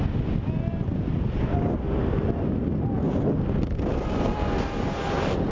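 Loud, steady wind buffeting the camera microphone as a tandem skydiver leaves an aircraft door and drops into freefall.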